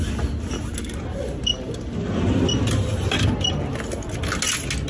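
Metal jangling and clicking at a low store display cabinet as it is opened, loudest in two clusters about three and four and a half seconds in, over a low steady rumble. A faint short high beep repeats about once a second.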